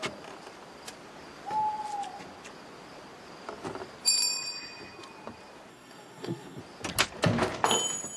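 An owl hoots, one clear call about one and a half seconds in, over a quiet night background. Near the end comes a quick run of knocks on a wooden door.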